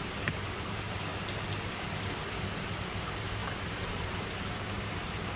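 Heavy hurricane rain falling steadily, a dense even hiss with scattered drop ticks.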